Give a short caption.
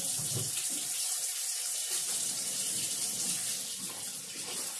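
Kitchen faucet running steadily while hands are washed under it.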